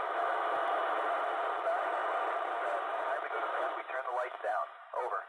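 Quad-band FM radio transceiver on the ISS 2 m downlink, 145.800 MHz, giving steady loud static hiss through its speaker. A voice breaks up through the noise in the last couple of seconds.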